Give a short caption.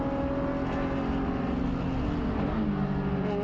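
Spec E46 BMW 330ci race car's M54 inline-six running hard through E36 headers and a Magnaflow exhaust, heard from inside the cabin. The engine note climbs slowly under acceleration.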